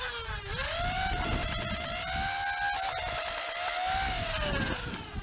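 Electric motors of a flywheel foam-dart blaster revving: a high motor whine that climbs as the flywheels spin up, with a brief dip about half a second in, holds steady for several seconds, then falls away as they spin down near the end.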